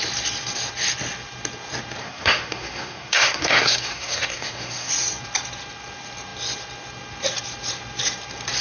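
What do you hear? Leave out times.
Red cardstock strips being folded and creased by hand along their score lines and burnished with a plastic bone folder: soft rubbing swishes broken by scattered sharp clicks and taps of paper and tool against the work surface.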